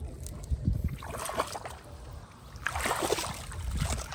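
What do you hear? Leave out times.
Hands splashing and sloshing in shallow pond water in irregular bursts, over a low steady rumble.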